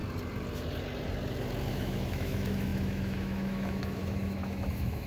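Pickup truck engine idling, a steady low drone.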